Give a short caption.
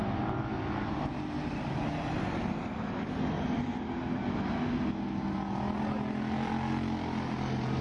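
A pack of street stock race cars lapping a dirt oval, their engines making a loud, continuous drone. The pitch rises and falls as the cars accelerate down the straights and lift for the turns.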